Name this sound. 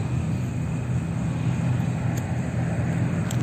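engine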